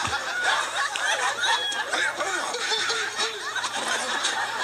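Sitcom studio audience laughing, many voices chuckling and laughing over one another, played back through a tablet's speaker.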